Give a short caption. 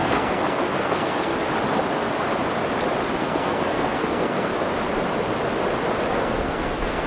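Fast mountain stream rushing over rocks: a steady, unbroken noise of white water.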